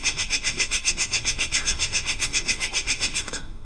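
A rapid, even ticking, like an impact sprinkler's fast return stroke, done as the punchline of the sprinkler joke. It stops abruptly a little before the end.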